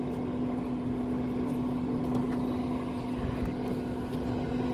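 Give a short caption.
Pit Boss pellet smoker's fan running with a steady hum while the unit goes through its shutdown cycle, with a few faint clicks from the wire racks.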